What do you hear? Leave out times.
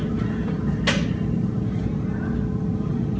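Steady low hum of the blower fan that keeps an inflatable air track inflated.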